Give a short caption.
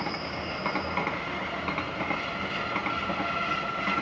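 Container freight train hauled by an EF510 electric locomotive, rolling past and decelerating hard under braking: wagon wheels clatter over rail joints.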